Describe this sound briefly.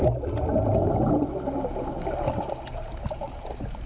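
Muffled underwater sound picked up by a camera in a waterproof housing: water sloshing and rumbling over a low steady hum.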